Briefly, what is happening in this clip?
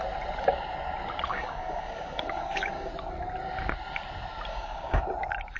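Underwater sound picked up by a GoPro in its waterproof housing: a steady whine with overtones and scattered clicks and knocks.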